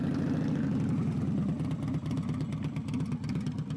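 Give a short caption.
Custom chopper motorcycle's V-twin engine running.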